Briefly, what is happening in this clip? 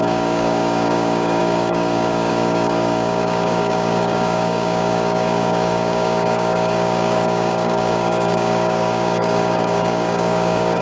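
Small 2-gallon oil-lubricated piston air compressor running steadily and loudly, pumping air through an inline oil/water separator into a reserve tank.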